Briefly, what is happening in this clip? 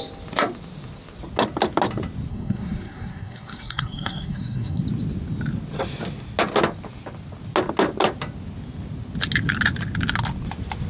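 A series of sharp clicks, clinks and knocks, some ringing briefly.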